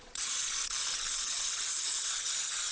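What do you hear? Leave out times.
Conventional trolling reel ratcheting steadily as its handle is cranked, winding in line against a hooked fish.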